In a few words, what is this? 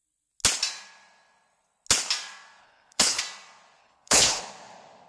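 revolver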